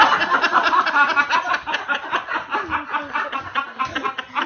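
Several people laughing hard together in quick, rapid bursts.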